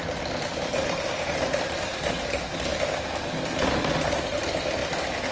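Electric hand mixer running steadily, its beaters churning chilled butter and condensed milk in a glass bowl. The beaters are still working through lumps of cold butter and find it hard to move.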